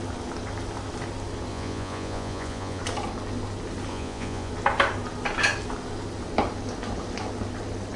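Thick spinach purée bubbling in a steel pan on the stove, a handful of wet plops as large bubbles burst, about two and a half seconds in and again between four and a half and six and a half seconds in, over a steady low hum.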